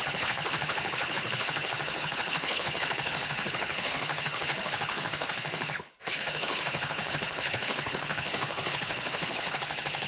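Toy gel blaster firing full-auto in two long bursts: a rapid, even stream of shots over a steady motor whir. There is a brief break about six seconds in, and the firing stops about a second before the end.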